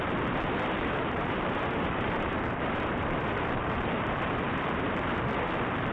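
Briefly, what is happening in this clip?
Loud, steady wind and road noise on the microphone of a camera riding on a moving vehicle at road speed; an even rush with no distinct engine note standing out.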